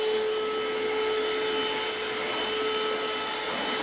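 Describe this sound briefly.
Electric vacuum cleaner running steadily: a constant motor whine over a rush of air.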